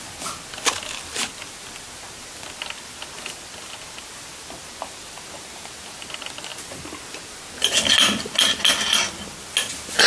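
Guinea pigs making a quick run of sharp clicks and taps, near the end, as they move about on a wooden log platform. A few faint ticks come before it.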